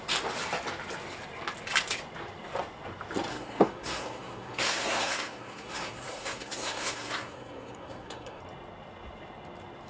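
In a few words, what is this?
footsteps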